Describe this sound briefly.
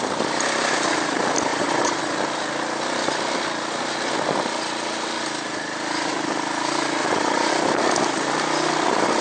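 Motorcycle engine running while the bike is ridden over a bumpy dirt trail, with scattered knocks and rattles.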